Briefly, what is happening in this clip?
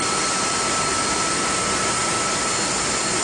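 Refrigeration compressor-room machinery running steadily: a loud, even mechanical noise with a constant high-pitched whine.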